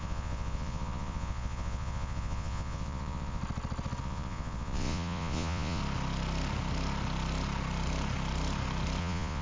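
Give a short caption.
Eberth 6.5 hp single-cylinder four-stroke petrol engine, a Honda GX200 clone, running freshly started.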